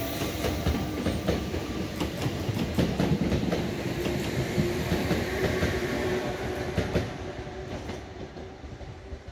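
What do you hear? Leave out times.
Double-deck RER C electric multiple unit pulling away and accelerating: the traction motors whine, rising steadily in pitch, over wheel clatter on the rails.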